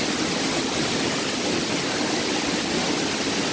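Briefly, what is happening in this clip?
A waterfall in heavy flow, swollen by recent rain, with water pouring down in a steady, unbroken rush.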